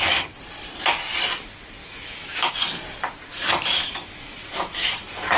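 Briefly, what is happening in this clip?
Kitchen knife slicing red pepper on a wooden chopping board, the blade tapping the board in an irregular run of short strokes.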